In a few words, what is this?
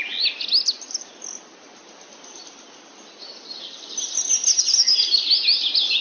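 songbird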